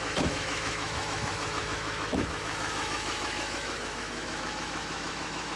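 Duramax 6.6-litre V8 turbodiesel of a 2011 Chevrolet Silverado 2500HD idling steadily. Two sharp knocks cut in, about a second and about two seconds in.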